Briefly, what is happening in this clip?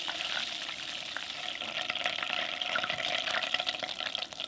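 Butter sizzling and crackling as it boils in a saucepan while being stirred with a silicone spatula, being cooked down into brown butter as its milk solids start to brown.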